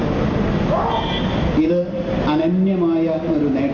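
A man making a speech in Malayalam into a microphone, amplified over a public-address system, with a steady background noise beneath the voice.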